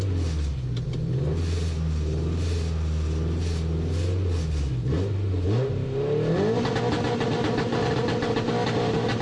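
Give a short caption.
Honda CRX's swapped H22 four-cylinder engine heard from inside the cabin on a drag-strip pass.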